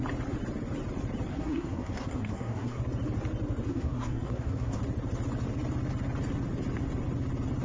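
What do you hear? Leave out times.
TVS Apache 180 motorcycle's single-cylinder engine running at low speed over a rough dirt track, its note getting louder and softer as the throttle is opened and eased.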